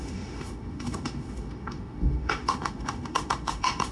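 A quick, irregular run of light clicks and taps from small plastic makeup containers and lids being handled, starting about halfway in.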